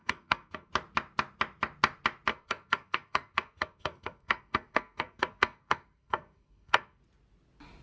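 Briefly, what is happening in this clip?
Kitchen knife cutting a Korean zucchini on a wooden cutting board.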